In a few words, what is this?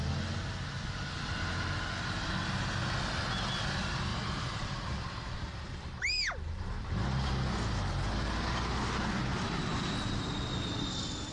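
truck engine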